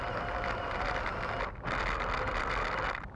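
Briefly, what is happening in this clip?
Electric RC truck's motor and gears whining under load as it pulls a weighted sled, heard from a camera mounted on the truck.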